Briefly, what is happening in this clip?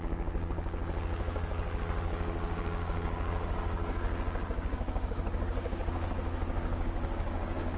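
Light turbine helicopter with a two-blade main rotor flying in low and hovering just above a grass field, its rotor beating in a rapid, steady chop.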